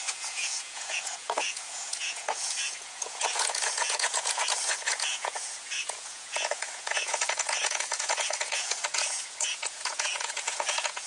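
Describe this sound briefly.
Hand screwdriver driving a small screw into the top of a Game Junior camp stove's metal fuel tank: rapid light clicks and scraping, with a few sharper knocks of metal on metal.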